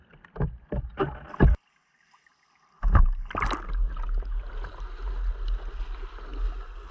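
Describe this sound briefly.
Water sloshing and gurgling around a capsized RC catamaran, heard close up through its onboard camera.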